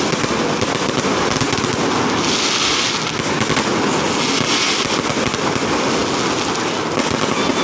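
Fireworks going off overhead in quick succession: a dense crackle with many sharp bangs, the loudest around one and a half, three and a half and seven seconds in.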